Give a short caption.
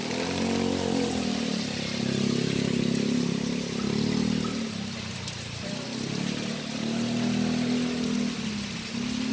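Motor vehicle engine running and revving on the road alongside, its note rising and falling, over a steady hiss of rain.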